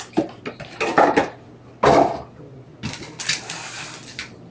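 Foil-wrapped trading card packs being handled and shuffled together, their wrappers crinkling and clacking against each other. A few sharp crinkles in the first two seconds, a short pause, then a longer run of rustling as the stack of packs is shuffled between two hands.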